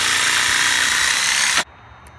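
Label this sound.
power saw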